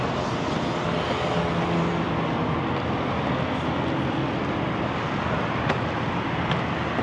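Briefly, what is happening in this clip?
Steady rush of heavy highway traffic passing below.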